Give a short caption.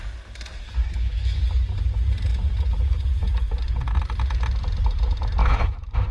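Onboard two-stroke shifter kart engine pulling out at low speed: it runs low and rough, revs up and eases off.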